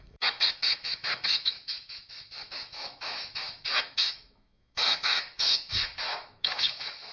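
Rapid, repeated scratchy strokes, about five a second, in three runs broken by short pauses, from hand work on an aluminium scooter engine crankcase.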